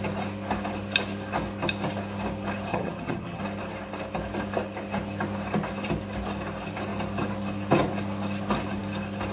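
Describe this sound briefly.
Midea front-loading washing machine running.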